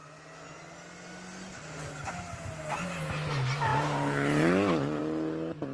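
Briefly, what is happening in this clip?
Rally cars at racing speed passing close by, three in turn. Each engine climbs and drops in pitch through quick gear changes, and its pitch swoops down as it goes past.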